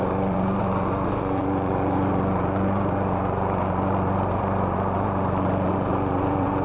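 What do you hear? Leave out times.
Walk-behind gas push mower's small single-cylinder engine running steadily while cutting grass, its pitch holding at a constant speed.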